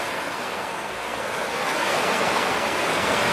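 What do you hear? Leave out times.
Ocean surf breaking on a rocky shore.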